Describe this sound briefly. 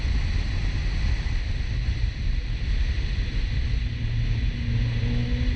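Porsche 968's four-cylinder engine pulling along a winding road at speed, mostly buried under steady wind and road noise.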